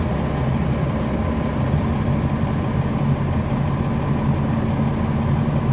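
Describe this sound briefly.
Cummins ISL9 straight-six diesel of a NABI 416.15 transit bus running steadily at an even pitch, heard from inside the bus.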